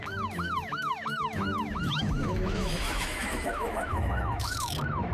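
Police car siren in a rapid yelp, its pitch sweeping up and down about three times a second, with a short break partway through. A low rumble comes in under it later, and a brief hiss sounds near the end.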